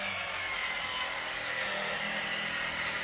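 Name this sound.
circular saw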